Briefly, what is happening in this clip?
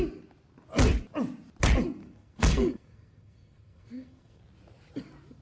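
Blows and body impacts in a staged fistfight.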